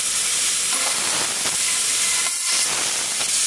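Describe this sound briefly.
3D Pro tube laser cutting machine cutting a metal tube.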